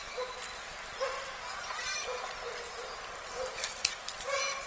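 Mallard ducks calling: short nasal calls, each well under a second, coming singly and in loose runs throughout, with a few sharp clicks about four seconds in.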